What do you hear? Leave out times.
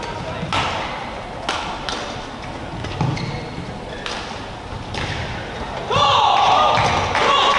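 Badminton rackets striking a shuttlecock in a rally.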